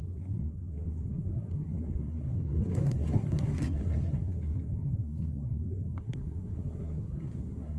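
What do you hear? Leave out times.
Low, steady road and engine rumble of a moving car, heard from inside the cabin.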